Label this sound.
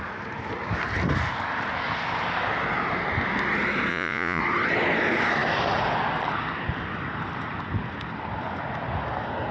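vehicle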